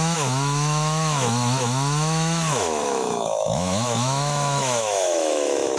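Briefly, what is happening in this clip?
New West 628 two-stroke chainsaw cutting through a sengon log at high revs. Its pitch sags again and again as the chain bites into the wood and climbs back as it frees.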